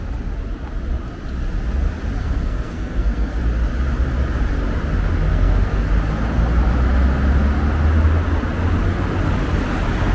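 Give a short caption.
Road traffic on a busy city street.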